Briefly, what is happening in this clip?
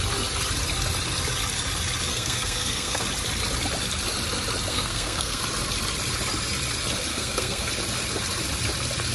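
Koi pond water trickling steadily.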